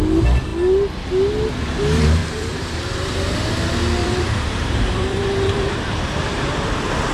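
Road traffic heard from a moving electric scooter: a steady low rumble of cars and road noise, with two louder low thumps in the first few seconds. A short rising whine repeats several times in quick succession early on, and longer, slowly rising whines follow later.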